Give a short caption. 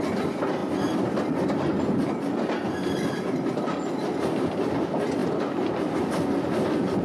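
Heritage railway carriage running along the track.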